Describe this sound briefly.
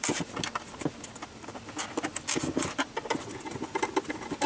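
Clicks, taps and light knocks of a screwdriver and screws against an internet set-top box's casing as it is taken apart.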